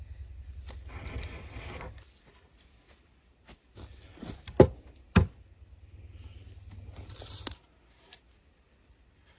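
Branches and brush being handled: rustling and scraping, with two sharp cracks about half a second apart near the middle.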